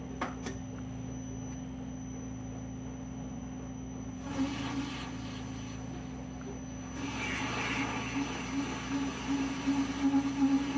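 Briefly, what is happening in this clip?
South Bend metal lathe running steadily while a form tool plunges into a spinning A2 tool-steel blank to shape a button gear cutter.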